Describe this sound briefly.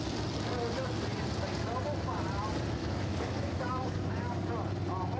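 A pack of dirt-track stock cars circling the oval, their engines running together in a loud, steady drone.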